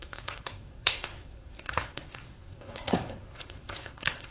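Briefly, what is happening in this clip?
Silvery antistatic plastic bag crinkling and crackling as it is cut with scissors and pulled open by hand: a string of irregular sharp crackles.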